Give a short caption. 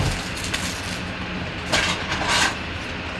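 Plastic shrink wrap crinkling and tearing as it is stripped off a cardboard trading-card box, with the lid handled open.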